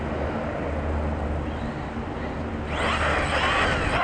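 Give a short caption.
Traxxas X-Maxx 8S RC monster truck.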